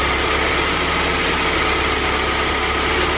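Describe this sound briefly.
A 1990 Saab 900S's 16-valve four-cylinder engine idling steadily.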